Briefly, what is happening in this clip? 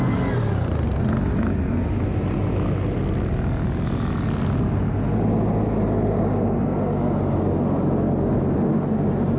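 ATV engine running under throttle, a loud steady drone whose pitch shifts slightly as the revs change.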